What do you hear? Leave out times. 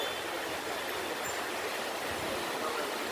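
Rapti River water rushing over stones and shallow rapids below the bridge, a steady rushing noise.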